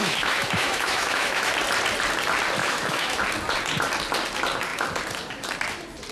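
Audience applauding: a dense round of clapping that thins out and fades near the end.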